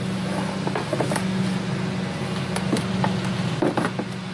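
Hard plastic seat of a battery-powered toy Jeep knocking and scraping against the plastic body as it is lifted and fitted down over the battery, several separate clunks with the loudest two near the end. A steady low hum runs underneath.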